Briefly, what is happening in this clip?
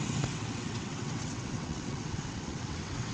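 Steady road-traffic noise from vehicles on the bend: a low engine hum from motorcycles and an approaching coach under a constant rush of road noise. It is broken by two short clicks.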